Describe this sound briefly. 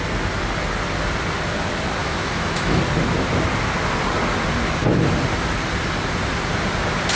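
Scattered metal clicks and knocks from hand work on a car's engine bay.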